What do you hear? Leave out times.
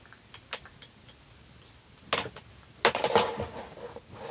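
Plastic toy kitchen pieces being handled: scattered light clicks and knocks of plastic cups, dishes and play food being moved and set down.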